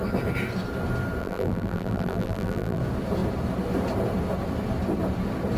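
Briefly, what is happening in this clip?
Meitetsu Panorama Car electric train running at speed, heard from inside the front cabin: a steady rumble of wheels on rail with clickety-clack over the rail joints.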